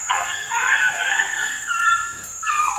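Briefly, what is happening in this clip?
A pack of hunting hounds baying and barking in chorus while running a track, with several dogs' calls overlapping almost without a break.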